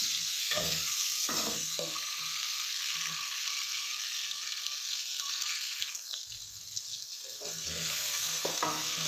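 Freshly added tomatoes sizzling in hot oil with fried onions and ginger-garlic paste in an aluminium pot, stirred with a wooden spoon. The steady hissing sizzle eases briefly about two-thirds of the way through.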